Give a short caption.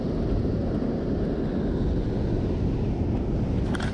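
Steady rush of water pouring from a dam spillway's open flood gates into churning tailwater, mixed with wind buffeting an action-camera microphone.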